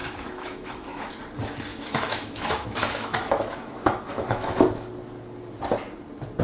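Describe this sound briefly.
Foil-and-plastic trading card pack wrappers crinkling and crackling as they are handled and torn open.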